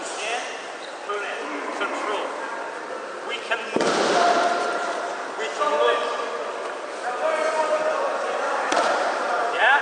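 Many voices chattering and echoing in a large sports hall, with a few sharp thumps, the clearest about three and a half seconds in and again about eight and a half seconds in.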